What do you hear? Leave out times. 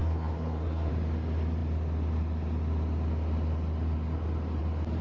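Steady drone of a single-engine light aircraft's piston engine and propeller, heard inside the cockpit in cruise flight, with a deep, even hum and a few steady higher tones.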